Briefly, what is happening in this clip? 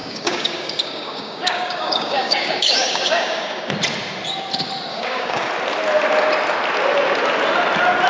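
Live game sound from a basketball court in a large hall: a ball bouncing, players' voices and court noise, changing abruptly several times where clips are cut together.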